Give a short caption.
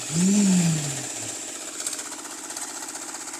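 Motor of a handheld concrete poker vibrator running while the poker is worked into freshly poured concrete in a wall form. Its pitch swells up and falls back again and again in short surges, over a steady hum.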